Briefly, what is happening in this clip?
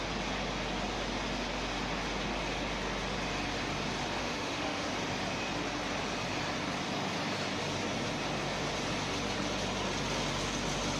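A biomass carbonization plant running: its conveyors, feeder and motors make a steady mechanical hum with a constant rushing noise.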